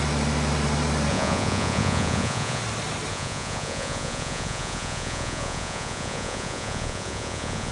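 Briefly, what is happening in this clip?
Tata SE 1613 tipper's diesel engine running steadily to drive the hydraulic hoist as the loaded body tips and gravel slides out of the tail.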